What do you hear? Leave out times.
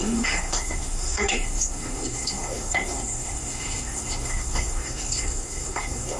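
Popping candy crackling in a green glass bottle of liquid.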